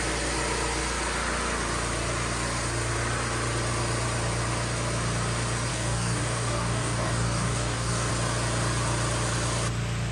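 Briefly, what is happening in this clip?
Steady city street noise: a constant low mechanical hum under an even hiss.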